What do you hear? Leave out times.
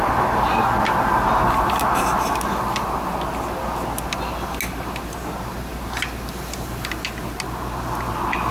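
Diecast metal Ram pickup model being handled.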